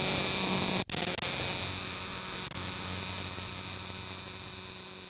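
Cricket singing a continuous shrill, high-pitched trill. It breaks off for an instant about a second in and fades out over the last few seconds.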